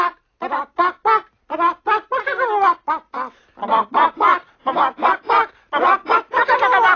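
Rapid string of short clucking calls, about three or four a second, like a chicken.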